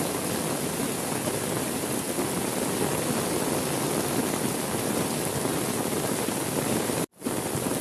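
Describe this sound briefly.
Steady heavy rain falling on surfaces.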